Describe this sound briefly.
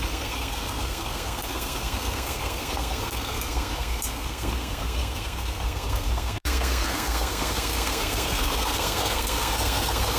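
Light rain falling, a steady even hiss with a low rumble underneath.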